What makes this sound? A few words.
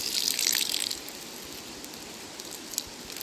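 pouring water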